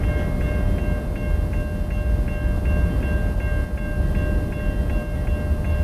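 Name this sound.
crossing bell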